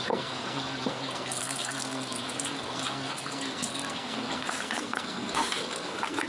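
Wooden chopsticks clicking and scraping against a stainless steel bowl as raw fish pieces are turned in their marinade, a series of sharp taps starting about four and a half seconds in, over a steady rushing background.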